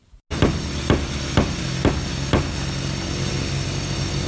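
Hammer blows, five sharp strikes about two a second, as a round conduit junction box is fixed down onto plywood slab formwork.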